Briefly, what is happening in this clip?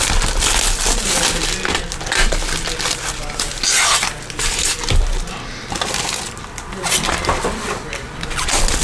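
Panini Select baseball card packs being torn open and their wrappers crinkled as the cards are handled: irregular bursts of tearing and rustling, with no steady sound underneath.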